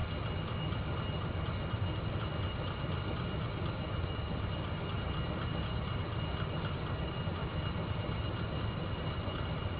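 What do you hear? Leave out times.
Diesel railcar standing at a station with its engine idling: a steady low rumble.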